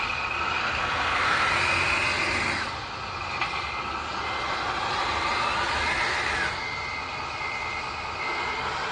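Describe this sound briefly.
Sound unit of a 1/14-scale radio-controlled Mercedes-Benz tractor truck playing a simulated truck engine whose note rises in sweeps as it drives, with stretches of reversing beeps and short bursts of hiss several times.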